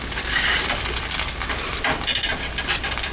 Baseline Sub, Boulder, CO, USA - Sound of Cooking